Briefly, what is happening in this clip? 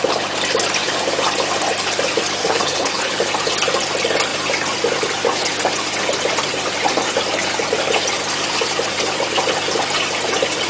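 Aquarium filter outflow trickling and splashing steadily into the tank water.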